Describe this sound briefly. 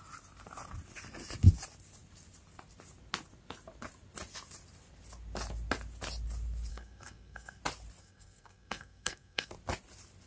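Tarot cards being shuffled by hand.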